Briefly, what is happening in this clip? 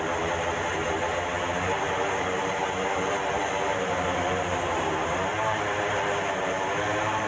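Band sawmill running and cutting a red meranti log: a steady machine noise whose pitch wavers up and down.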